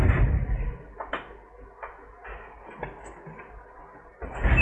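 Handling noise at a repair bench: two spells of scraping and rustling, each about a second and a half long, one just after the start and one near the end, with a few sharp clicks in between.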